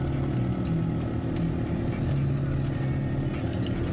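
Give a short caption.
Steady low engine drone of a vehicle running.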